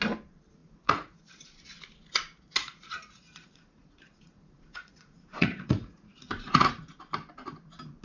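Scattered light metallic clinks and taps as a small aluminium tin is handled and set down on a table, then a folding metal stove stand is unfolded and put down around it. The loudest clacks come in the second half.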